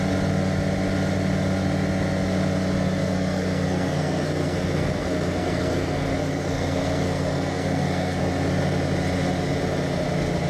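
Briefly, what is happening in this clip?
Arctic Cat side-by-side UTV engine running steadily at road speed, with wind and road noise in the open cab.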